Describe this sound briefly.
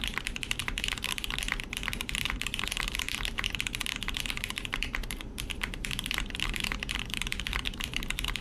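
Typing on a Polaris 60% mechanical keyboard with lightly lubed Hippo linear switches and GMK Olivia keycaps.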